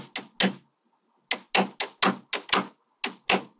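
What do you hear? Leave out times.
Small magnetic metal balls clicking sharply as they snap onto one another, in quick clusters of clicks with short silences between.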